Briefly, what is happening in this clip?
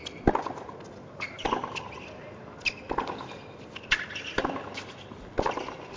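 Tennis rally on a hard court.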